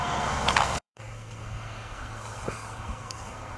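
Steady outdoor background noise on a camera microphone with a low steady hum; about half a second in it cuts out abruptly for a moment at an edit, then carries on quieter.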